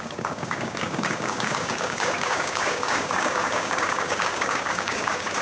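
Crowd applauding, a steady dense patter of many hands clapping.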